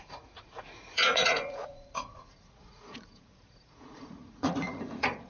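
Metal tools and parts clinking and knocking on a portable band sawmill's steel drive assembly during a drive-belt change. The loudest is a single ringing clink about a second in, with a few lighter knocks near the end.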